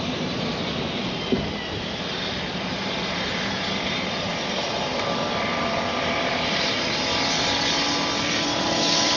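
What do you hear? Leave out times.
A steady engine drone over road noise.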